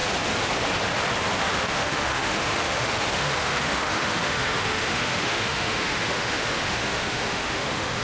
Water falls, Plitvice Lakes, Croatia, Zoom H6